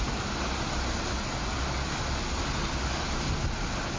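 Steady, even rushing noise of a heavy rainstorm, with a low rumble underneath.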